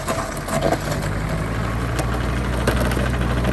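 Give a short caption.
Kubota U27-4 mini excavator's diesel engine running.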